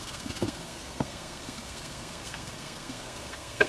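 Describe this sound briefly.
Scattered light knocks and taps as wooden table legs, a paintbrush and a paint can are handled and set down on a wooden workbench during brush painting.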